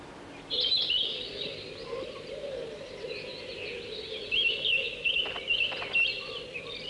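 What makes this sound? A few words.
chickadee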